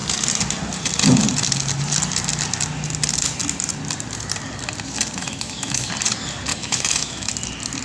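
Butter paper (baking parchment) being peeled slowly off a heat-pressed, cling-film-covered photo on a T-shirt, crinkling and crackling with many small ticks as it lifts.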